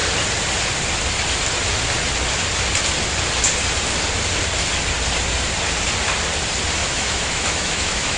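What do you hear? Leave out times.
Steady rain falling on a tiled courtyard and its plants: an even, continuous hiss with a few sharper drop ticks.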